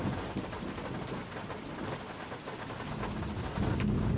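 Night thunderstorm: steady rain with rolling thunder, the rumble swelling loudest about four seconds in with a sharp crack.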